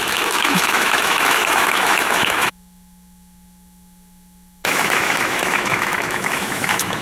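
Audience applauding. About two seconds in, the applause cuts out abruptly, leaving only a faint hum for about two seconds, and then comes back.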